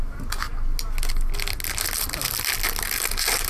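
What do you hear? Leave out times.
Foil wrapper of a trading-card pack being crinkled and torn open: a few sharp crackles.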